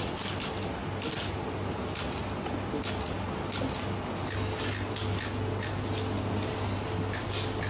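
Camera shutters clicking again and again at irregular intervals, sometimes several in quick succession, as shots are taken of a held pose.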